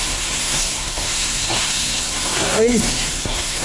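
Fried anchovies and onions sizzling in a non-stick kadai while a wooden spatula stirs and scrapes through them, with a few light taps against the pan. A brief pitched sound, like a short hum, comes near the end.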